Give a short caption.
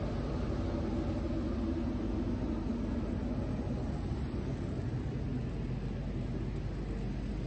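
FOREL 2200A6 vertical glass washing machine running: a loud, steady mechanical drone and rushing noise that holds level throughout.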